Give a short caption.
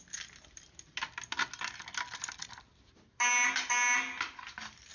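A ring of keys jangling and clicking against a Simplex fire alarm pull station at its key lock.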